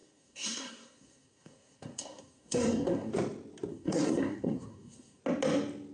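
Long screwdriver prying at the seam of an Audi multitronic CVT gearbox casing: a short scrape, then a series of sharp metal clanks and scrapes with a brief ring as the blade levers against the housing.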